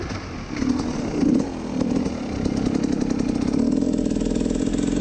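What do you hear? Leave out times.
Dirt bike engine being ridden down a dirt track.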